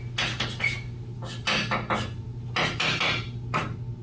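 Chalk writing on a chalkboard: a series of short scratchy taps and strokes in small clusters, with two brief high squeaks in the first second.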